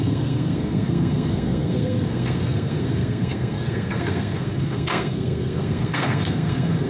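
Steady low outdoor background hum, with one sharp click about five seconds in and a short clatter of clicks about a second later.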